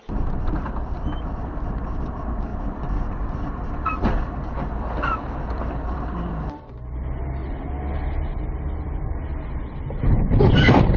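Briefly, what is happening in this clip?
Engine and road noise heard from inside a moving car through a dashcam microphone.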